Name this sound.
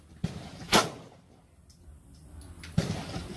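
pistol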